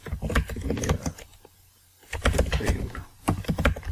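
Typing on a computer keyboard: a quick run of key clicks that stops for about half a second midway, then starts again.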